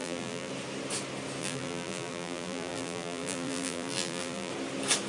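Small cardboard boxes of fishing hooks being handled and opened by hand: scattered light clicks and paper rustles. Under them a steady low hum.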